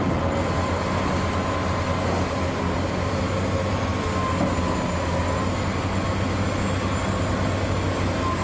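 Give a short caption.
Hitachi Zaxis 250LCN excavator's diesel engine running steadily under load as it digs, swings and dumps soil into a dump truck, with a high whine that wavers slightly in pitch.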